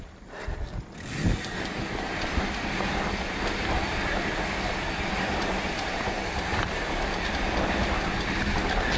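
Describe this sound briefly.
Mountain bike rolling fast down a dry dirt trail.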